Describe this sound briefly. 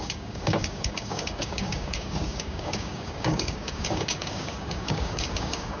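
Sewer inspection camera and its push cable being pulled back through a PVC sewer line, with irregular clicking and rattling over a low rumble.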